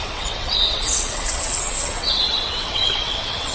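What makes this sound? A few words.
bird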